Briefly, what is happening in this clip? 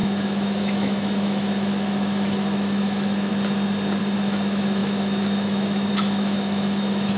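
Close-up eating sounds of chicken eaten by hand: chewing, wet lip smacks and scattered sharp clicks. A steady low hum runs underneath throughout.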